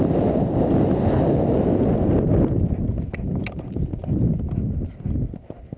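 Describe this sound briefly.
Hoofbeats of a horse moving fast over a grassy, sandy track, heard from a rider's helmet camera.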